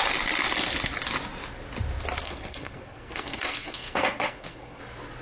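Foil wrapper of a football trading-card pack crinkling as it is torn open and handled, in bursts in the first second and again a few seconds in.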